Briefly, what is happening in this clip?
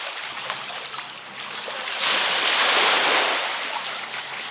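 Waves of water washing onto a sandy shore.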